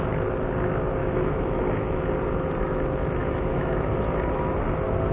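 A steady low rumble with a faint, even engine hum, like a distant motor running.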